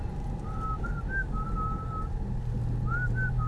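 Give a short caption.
A person whistling a tune in short phrases with little upward slides between notes, over the steady low rumble of a car on the road.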